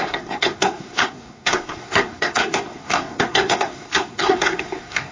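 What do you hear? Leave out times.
Irregular metallic clicks, clinks and rattles of tools and metal fittings being handled at an oil burner's fuel pump, with no burner running.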